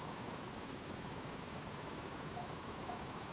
Recorded near a farmhouse with crickets in the garden. In the distance you can sometimes hear cars from a road.
Recorded in Gasel, Switzerland.